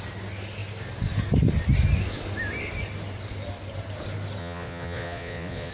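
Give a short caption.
Birds calling.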